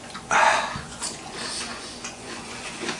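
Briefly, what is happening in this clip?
Eating sounds at a table.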